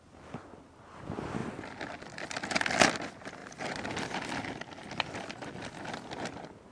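A bag of kindling wood rustling and crinkling as a hand rummages in it and pulls out pieces, loudest about two and a half seconds in.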